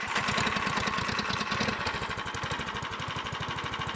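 Mini bike's small gasoline engine firing up and settling into a steady, fast-pulsing idle.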